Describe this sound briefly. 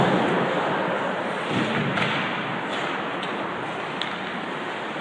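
Ice hockey play in an arena: a steady hiss of skates and rink noise.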